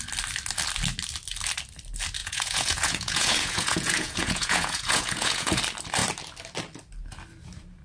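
Foil booster pack of Adrenalyn XL trading cards being torn open and crinkled by hand, a dense crackling that fades out over the last two seconds.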